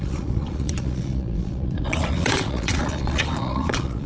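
Books being leafed through and pushed about in a plastic bin: a few short, sharp rustles and knocks of paper and covers in the second half, the loudest about two and a half seconds in.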